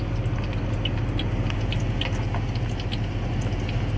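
Hot cooking oil sizzling around pieces frying in a deep pan, with scattered small crackling pops: the oil is hot enough to fry. A steady low hum runs underneath.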